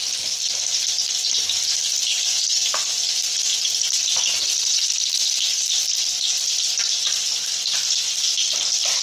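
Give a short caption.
Chopped shallots, garlic and red chilli frying in oil in a wok: a steady sizzle, with occasional light clicks and knocks.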